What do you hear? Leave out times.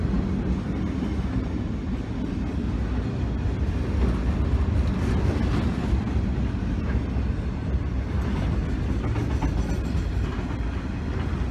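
Freight train wagons rolling past at close range: a steady low rumble of steel wheels on rail, with occasional faint clicks over the rail joints.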